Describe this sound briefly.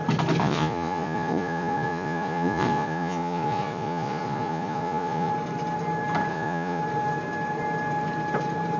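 Sole treadmill's motor running with a steady whine over a low hum.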